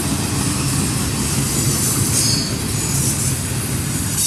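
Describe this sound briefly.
CSX freight train's double-stack container well cars rolling past: a steady low rumble of wheels on rail, with high-pitched wheel squeal coming and going.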